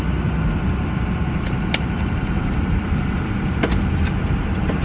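Steady engine and road drone inside the cab of a moving pickup truck, with a couple of faint clicks in the middle.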